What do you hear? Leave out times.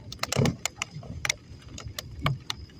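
Light drizzle.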